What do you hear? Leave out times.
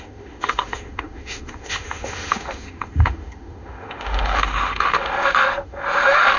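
Light clicks and knocks of a Makita 9227C polisher being handled with its carbon brushes removed.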